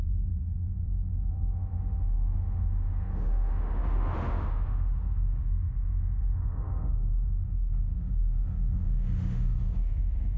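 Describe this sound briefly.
Steady low rumble of a stationary car's engine, heard from inside the cabin.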